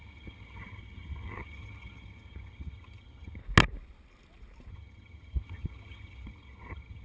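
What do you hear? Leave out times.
Water lapping and sloshing against the hulls of a Hobie Wave beach catamaran in the shallows, with irregular low thumps.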